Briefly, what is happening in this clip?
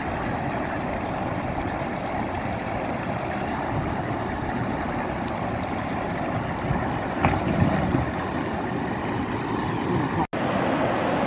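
River water rushing over a low rock ledge in a small waterfall, a steady rushing.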